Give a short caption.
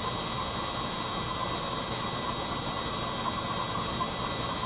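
Ring light buzzing: a steady electrical hum with a thin, high whine over it, unchanging throughout.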